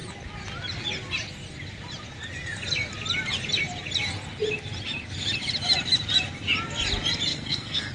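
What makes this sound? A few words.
birds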